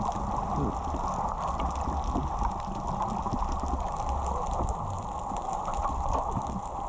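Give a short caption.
Muffled water noise heard underwater: a steady deep rumble with sloshing and small crackles, dull and without any clear high sounds.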